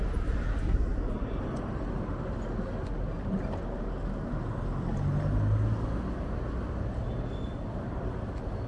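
Road traffic noise at a busy intersection and along the road beside it: a steady din of passing cars and buses, with a louder low engine sound from a passing vehicle about five seconds in.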